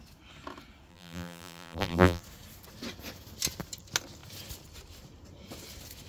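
Gloved hands working a rubber coolant hose onto its fitting on a BMW E38's radiator: rubbing and scraping with scattered clicks, and one louder burst of handling noise about two seconds in.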